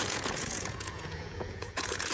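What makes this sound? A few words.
plastic bag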